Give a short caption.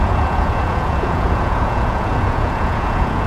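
Slow-moving CN freight train's boxcars rolling past.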